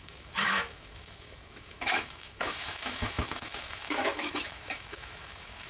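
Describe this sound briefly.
An egg omelette sizzling in oil on an iron tawa, with a steel spatula scraping and tapping on the pan.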